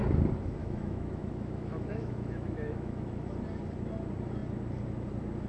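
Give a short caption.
The submarine's engine running with a steady low hum.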